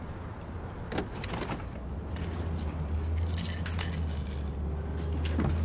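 Someone rummaging through an SUV's interior and cargo area during a search: rustling and clinking of items being handled, with scattered knocks and two sharper thumps near the end. A low steady hum comes in about two seconds in.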